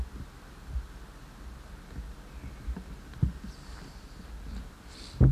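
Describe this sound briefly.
Handling noise from a handheld camcorder's built-in microphone: irregular low thumps and bumps as the camera is carried and moved.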